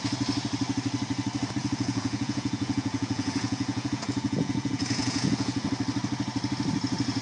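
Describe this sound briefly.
Yamaha Bear Tracker ATV's single-cylinder four-stroke engine running steadily at low revs while crawling through a rutted creek bed.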